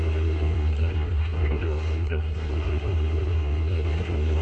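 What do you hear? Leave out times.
Demolition derby car's engine running loud and steady, heard from inside the stripped-out cab, its pitch wavering a little as the throttle moves.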